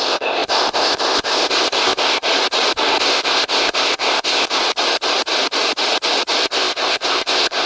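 P-SB7 spirit box sweeping rapidly through radio stations: loud hissing static chopped into short bursts about five times a second, with a thin steady whistle underneath.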